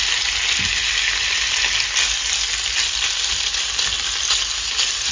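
Cubed snapper fillets sizzling steadily as they lightly fry in hot oil in a frying pan, stirred with a spatula, with a few soft knocks of the spatula on the pan.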